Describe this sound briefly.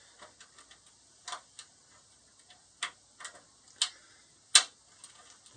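Irregular small metallic clicks and ticks of a lock pick working the pin stack of an E*S MP5 pin-tumbler door cylinder under tension.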